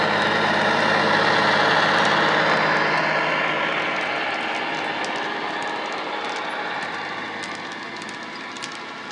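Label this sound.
model train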